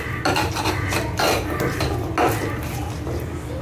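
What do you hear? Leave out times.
Stone pestle grinding spice paste in a stone mortar: wet scraping broken by a few sharp stone-on-stone knocks.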